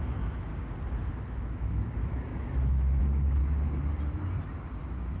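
Steady low rumble of street traffic, with one vehicle's engine hum swelling louder for a second or two a little past the middle, then fading.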